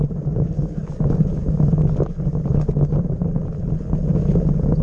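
Wind buffeting a handlebar-mounted camera's microphone on a bike riding fast down a rough dirt singletrack, with frequent sharp knocks and rattles from the bike over bumps.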